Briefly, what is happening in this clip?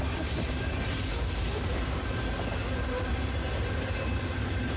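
Norfolk Southern freight train at a rail yard.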